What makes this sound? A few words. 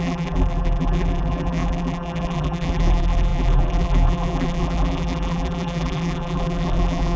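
engine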